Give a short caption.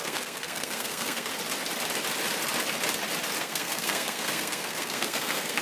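Hailstones falling steadily, a dense clatter of many small ice pellets striking the lawn and paving stones.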